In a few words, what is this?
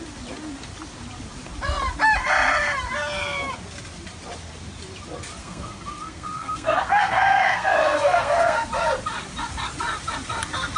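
rooster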